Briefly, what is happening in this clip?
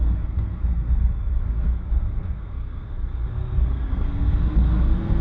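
Kawasaki Ninja 900 inline-four motorcycle engine running under way, heard from the rider's seat with heavy wind rush on the microphone.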